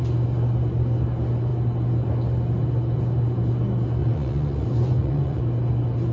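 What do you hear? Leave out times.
Steady low hum of room ventilation.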